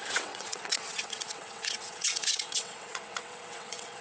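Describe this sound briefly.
Wire crimper and connector caps clicking and snapping as gauge wires are capped off and crimped.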